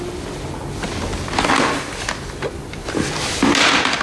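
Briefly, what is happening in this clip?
Handling noises.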